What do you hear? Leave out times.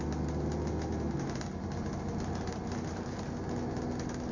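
Alexander Dennis Enviro400 double-decker bus heard from inside while under way: the engine's steady drone with hum tones that shift in pitch a few times, over road and cabin noise.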